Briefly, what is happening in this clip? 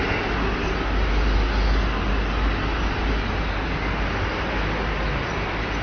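City street ambience: a low, steady rumble of road traffic.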